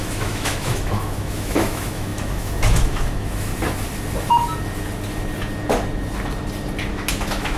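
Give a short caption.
Supermarket checkout sounds: scattered knocks and clatter of goods and fittings being handled at the counter.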